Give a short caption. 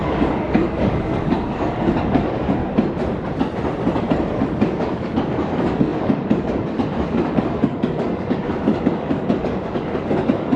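R188 subway train passing close by at speed, its wheels clattering rapidly over the rail joints.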